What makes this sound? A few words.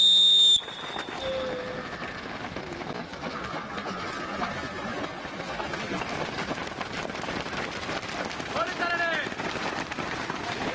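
whistle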